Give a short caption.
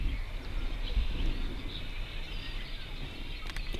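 Outdoor wind rumble on the microphone with faint, continuous high-pitched bird chatter in the background.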